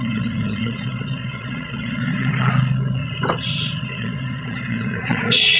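JCB 3DX backhoe loader's diesel engine running steadily, swelling in the middle as the backhoe arm works, with passing road traffic mixed in. A short, loud, high-pitched beep sounds near the end.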